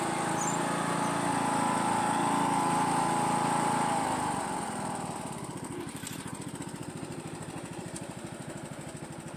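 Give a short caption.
John Deere LA105 riding lawn mower's engine running steadily as the mower drives along towing a load.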